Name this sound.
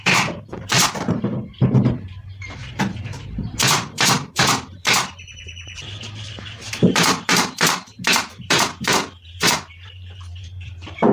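wood knocking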